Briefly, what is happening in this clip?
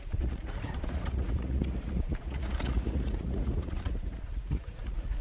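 Mountain bike ridden fast over dirt singletrack: steady wind buffeting the microphone, with tyre rumble and the bike rattling and clicking over bumps.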